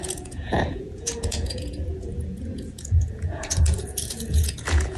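Miniature metal toy pistol keychain being handled as its slide is worked to cock it: a scatter of small sharp metal clicks and scrapes with dull knocks of handling, the mechanism stiff to cock.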